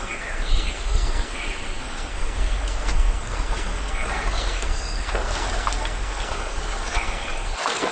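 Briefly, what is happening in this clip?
Shallow forest stream running steadily, with a person wading through the water.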